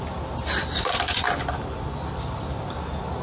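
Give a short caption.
Wet mouth noises of someone biting and sucking at soft soursop pulp.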